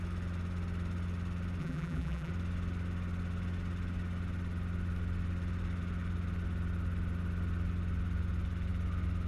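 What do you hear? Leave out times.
Light helicopter in flight, heard from inside the cabin: a steady drone of engine and rotors with a strong deep hum.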